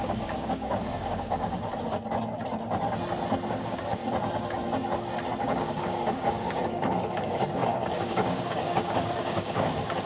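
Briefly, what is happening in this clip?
Foot-pedal rice thresher running: its wire-toothed drum spins and strips the grain from sheaves of rice straw held against it, making a continuous, even noise without pauses.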